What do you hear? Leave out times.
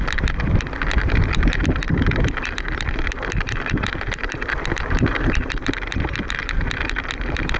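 Mountain bike ridden over rough trail: a dense, continuous clatter of rattles and clicks from the bike and tyres, with wind rumbling on the microphone.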